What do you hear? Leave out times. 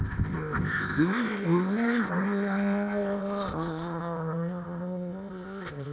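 Rally car passing at speed.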